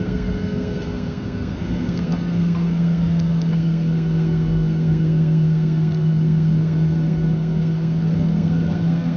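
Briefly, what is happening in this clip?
Boeing 737-800 cabin on the taxiway: the steady rumble and hum of its CFM56 jet engines at low thrust.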